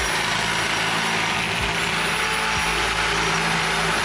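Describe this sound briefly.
Oscillating multi-tool cutting through a plastic car battery tray.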